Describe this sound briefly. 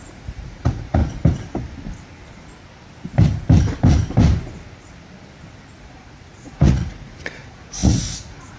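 Irregular dull knocks and thumps in several clusters.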